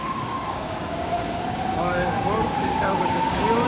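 BART train pulling into the platform, a high whine that slowly drops in pitch as it slows, over the rumble of the cars on the rails. Voices come in about halfway through.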